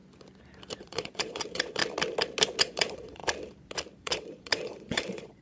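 Plastic toy washing-machine candy kits clicking and rattling as they are worked back and forth to stir the foaming candy drink mix inside: a quick, irregular run of sharp plastic clicks, several a second.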